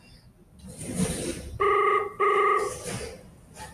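Telephone ringback tone of an outgoing call, heard through the softphone: one double ring of two short steady tone bursts about a fifth of a second apart, about two seconds in. It signals that the dialled number is ringing.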